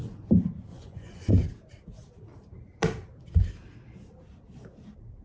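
Wooden rolling pin working dough on a wooden board: four dull knocks of wood on wood, the third very short and sharp, between softer scraping of the rolling.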